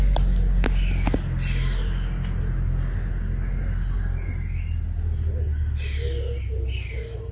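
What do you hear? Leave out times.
Steady high-pitched drone of insects in the forest.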